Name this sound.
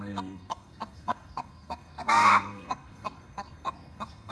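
poultry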